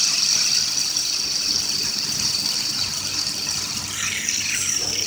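Fidget spinner spinning on its bearing held between the fingers, a faint high whir that slowly fades as it winds down.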